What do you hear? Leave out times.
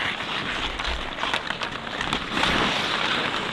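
Ice hockey played on an outdoor rink: skate blades scraping and hissing on the ice, with many sharp clacks of sticks hitting the puck and the ice.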